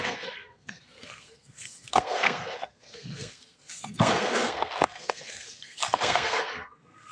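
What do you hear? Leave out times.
Hands scooping dry red dirt and letting it pour back into a plastic tub.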